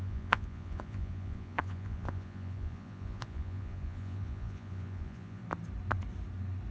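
Silicone push-pop fidget toy's bubbles pressed one by one, giving about nine short popping clicks at uneven intervals, with a pause of a couple of seconds midway. A steady low hum runs underneath.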